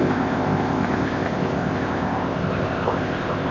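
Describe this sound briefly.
Large US Marine Corps helicopter flying low overhead.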